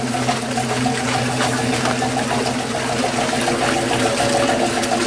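Steady machinery hum with a fast, even pulse, over a constant rush like running water.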